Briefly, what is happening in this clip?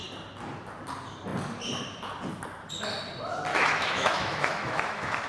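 Table tennis being played in a sports hall.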